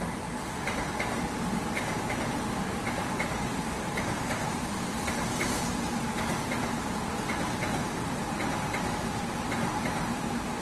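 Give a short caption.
N700-series Shinkansen bullet trains passing at speed, with a steady high-pitched whine over a rushing noise.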